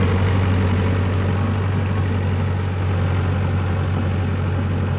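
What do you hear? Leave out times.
Powertrac Euro 55 tractor's diesel engine running steadily under load as it drives a rotavator through wet paddy mud.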